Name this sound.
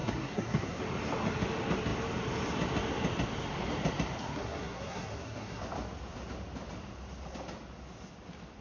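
train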